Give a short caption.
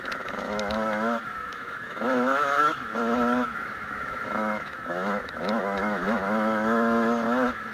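Kawasaki KX two-stroke motocross bike engine revving up and falling back again and again as the throttle is worked, settling briefly at lower revs between pulls, with scattered short ticks.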